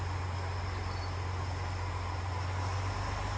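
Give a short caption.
JR Shikoku 1000 series diesel railcar pulling away from a station platform.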